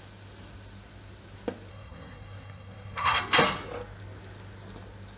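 Crisp fried shakkarpara pieces clattering onto a stainless steel plate: a light click, a knock, then a louder double clatter about three seconds in.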